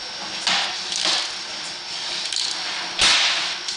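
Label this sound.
sewer camera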